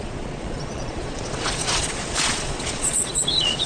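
Footsteps of walking boots on grass: a few soft steps, with one sharper step about two and a half seconds in, over a low steady background rumble. Birds chirp faintly near the end.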